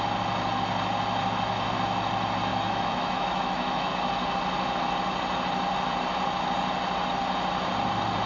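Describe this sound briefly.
Bridgeport milling machine's end mill cutting the knobs into a metal pommel blank held in a dividing head: a steady whine over the cutting noise.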